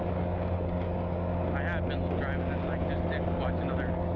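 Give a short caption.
Benelli TRK 502 parallel-twin engine and exhaust running at a steady cruising speed, heard over wind rushing past the microphone. The engine note holds almost level throughout.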